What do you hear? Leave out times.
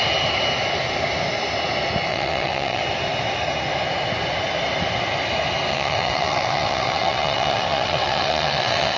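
Twin-engine jet airliner taxiing onto the runway, its turbofan engines running at low power as a steady rushing noise with a faint high whine.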